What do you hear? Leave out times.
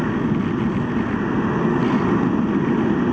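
Steady rushing airflow noise, with the hum of the model's drive mixed in, picked up by a camera riding on a radio-controlled model plane in flight.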